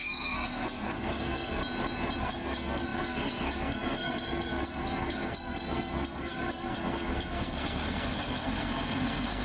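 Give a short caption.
Two EMD GP16 diesel locomotives passing slowly, their engines running steadily with the wheels rolling on the rails.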